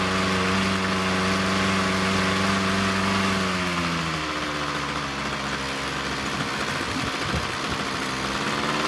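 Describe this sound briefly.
Ryobi PBC 3046YE strimmer's two-stroke engine idling with its air filter off and the carburettor bare.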